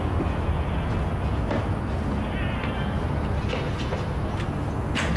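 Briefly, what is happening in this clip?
A metal grille security gate being handled: a few clicks and clanks.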